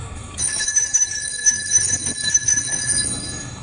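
Altar bells shaken for about three seconds, a bright ringing with many high tones that starts about half a second in and fades near the end, as rung at the elevation during the consecration of the Mass.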